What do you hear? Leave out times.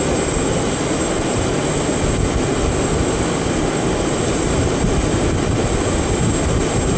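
Steady turbine whine and rush from the parked Boeing 737-800's auxiliary power unit, running to supply the aircraft during boarding, with a thin high whistle held throughout.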